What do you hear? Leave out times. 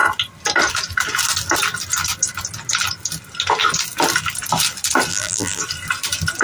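Garlic cloves and dried red chillies frying in hot mustard oil in a pan, with many quick irregular pops, while a spatula stirs them and scrapes the pan.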